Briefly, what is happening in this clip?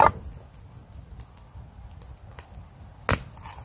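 Curved-bladed knife chopping rosemary on a wooden cutting board.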